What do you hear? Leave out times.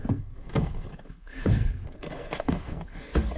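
A hiker's footsteps on a rocky dirt trail.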